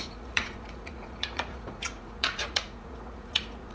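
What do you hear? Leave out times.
A metal spoon clinking against a glass bowl of mung bean stew several times.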